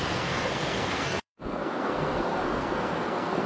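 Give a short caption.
Steady rush of a fast, shallow mountain stream running over rocks, with a waterfall.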